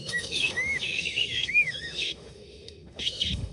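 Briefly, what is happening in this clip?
Metal detector tones warbling up and down in pitch in short runs as the detector sounds on a target buried in the hole.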